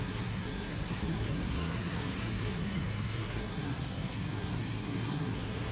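Aprilia Tuono 660's parallel-twin engine running at a steady speed and holding one note, under a steady rush of wind noise while riding.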